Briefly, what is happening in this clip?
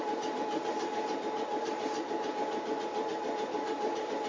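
Randen Mobo 21 retro tram heard from on board. It opens with a loud burst of hiss.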